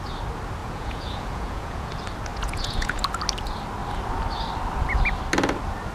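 Ducklings peeping softly now and then as they paddle, over light water splashing in a plastic tub, with one short, louder buzzy sound a little past four and a half seconds in.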